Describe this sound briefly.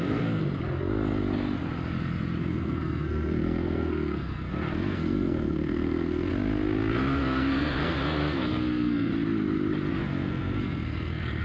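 Honda CRF250X's single-cylinder four-stroke engine being ridden hard, revving up and dropping back again and again as the rider accelerates and shifts along the track.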